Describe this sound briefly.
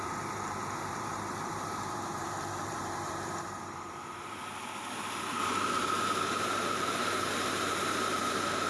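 Tractor-driven wheat thresher running steadily under load, the tractor's diesel engine and the spinning threshing drum making a constant drone with a strong low hum.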